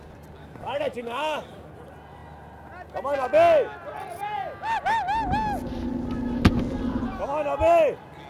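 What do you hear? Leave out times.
Voices shouting and whooping in short bursts.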